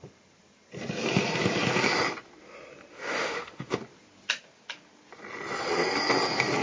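Model railway locomotives running on sectional track. There is a rough whirring and rattling of motor and wheels for about a second and a half near the start, then a few sharp clicks as wheels cross rail joints and points. From about five seconds in, a diesel shunter's electric motor sets up a steady whine with a high tone.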